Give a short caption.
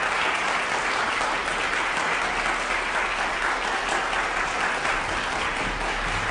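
Concert-hall audience applauding.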